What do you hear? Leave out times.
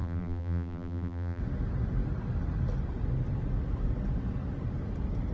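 Car driving slowly, heard from inside the cabin: steady low engine and road noise.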